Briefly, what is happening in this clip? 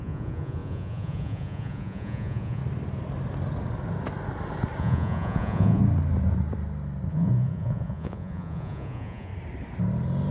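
Porsche 911 flat-six accelerating hard past, the revs climbing several times and dropping sharply at each gear change, over steady city traffic noise.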